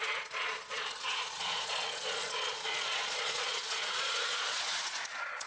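Lionel O-gauge electric model train running on three-rail track, wheels clicking over the rail joints about three to four times a second over a steady motor hum. It grows louder as the locomotive comes up and passes close by.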